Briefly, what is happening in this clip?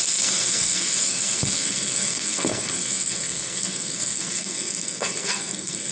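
Pancake batter sizzling on a hot flat-top griddle.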